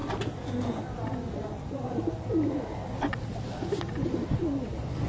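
Domestic pigeons cooing softly, several low coos that swoop in pitch, with a few faint clicks in between.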